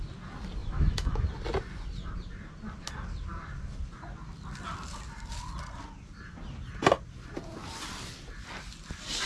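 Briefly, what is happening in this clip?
Water is poured from a bowl into a plastic basin as raw pork is rinsed by hand, with scattered knocks and splashes of handling.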